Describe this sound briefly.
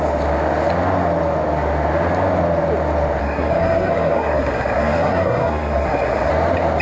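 Off-road 4x4's engine working hard in deep swamp mud, revved up and down over and over as the vehicle fights for traction.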